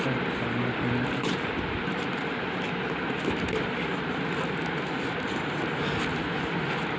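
Steady background hum and hiss, with a few sharp clicks, one about one and a half seconds in and another near the end.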